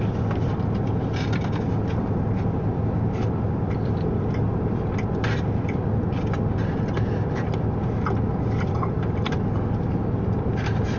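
Aluminium foil burrito wrapper crinkling in the hands and a mouthful being chewed: short scattered crackles and clicks over a steady low hum inside a car.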